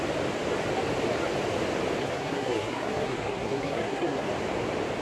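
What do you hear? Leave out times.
Steady, even rushing noise with no rise and fall, strongest in the mid range.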